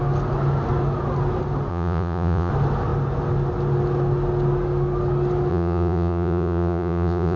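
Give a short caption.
Mobile twin-shaft shredder running with a steady low drone as its slow-turning rotors chew tree roots and stumps.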